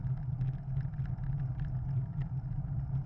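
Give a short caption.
Steady loud rumble of wind buffeting a bicycle-mounted action camera's microphone while riding, mixed with tyre noise on the asphalt.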